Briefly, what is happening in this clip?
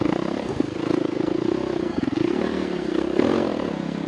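Off-road motorcycle engine running while being ridden over a rough trail, its revs rising and falling with the throttle.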